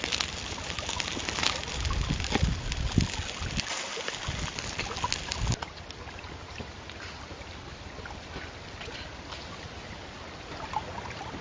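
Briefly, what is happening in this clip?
Outdoor ambience of a small stream trickling over rocks, with scattered light clicks and a few faint bird calls.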